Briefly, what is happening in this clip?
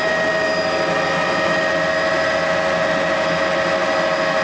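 Helicopter turbine whine and rotor noise heard inside the cabin during a low approach to land.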